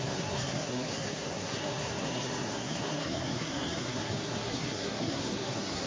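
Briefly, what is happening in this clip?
Steady loud din of heavy industrial machinery running in a large factory hall.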